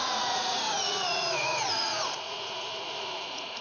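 An 18 V cordless drill driver running flat out against a torque-test brake: its motor whine falls steadily in pitch as the load builds, drops faster and breaks off about two seconds in as the drill stalls at its peak torque, leaving a quieter steady noise. The drill is struggling under the load.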